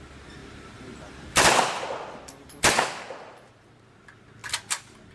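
MKE MP5 9 mm submachine gun fired semi-automatically: two single shots about a second and a half apart, each with a long echo. Three fainter sharp cracks follow near the end.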